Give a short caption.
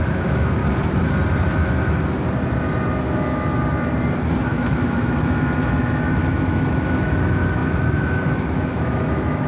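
Bus engine and transmission pulling away.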